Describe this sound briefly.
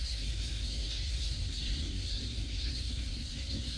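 Steady outdoor woodland ambience: a constant high hiss with a low rumble underneath and no distinct events.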